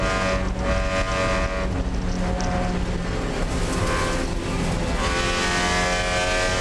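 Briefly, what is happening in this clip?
Spec Miata's Mazda MX-5 four-cylinder engine at racing revs, heard from inside the stripped cabin: the pitch climbs in each gear and breaks off at several gear changes, dropping back under braking before climbing again.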